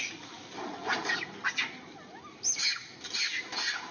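Baby macaque giving short, high-pitched distress cries: a few spaced calls, then a quick run of them, about three a second, in the last second and a half.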